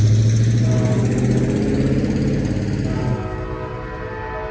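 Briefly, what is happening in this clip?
CSX freight train's diesel locomotives passing.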